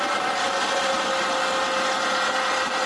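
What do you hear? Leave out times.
Off-road vehicle's engine running steadily while driving along a dirt and snow trail.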